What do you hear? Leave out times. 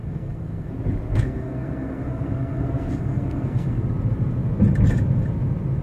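Cabin noise of a Kia Sonet automatic driving at about 50 km/h: a steady low rumble of road and engine noise.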